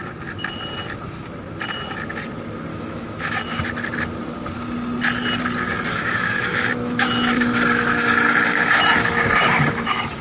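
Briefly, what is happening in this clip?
Radio-controlled scale crawler truck's electric motor and gearbox whining as it climbs.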